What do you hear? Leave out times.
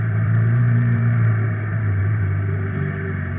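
A ministock race car's engine idling at a steady pitch, heard from inside the cockpit.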